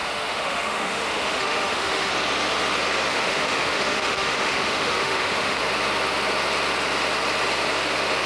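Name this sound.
tractor engine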